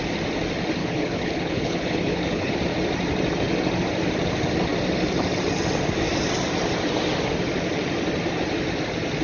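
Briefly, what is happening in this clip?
Car driving on a wet, slushy road, heard from inside the cabin.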